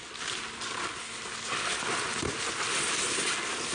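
Nylon tent fabric rustling and swishing as a rolled section of the inner tent is unrolled, with footsteps on dry fallen leaves and one sharp knock about two and a half seconds in.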